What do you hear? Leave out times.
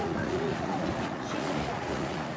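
Burning monkey-fist fire poi swung in circles, making a steady rushing, wind-like whoosh from the flames moving through the air.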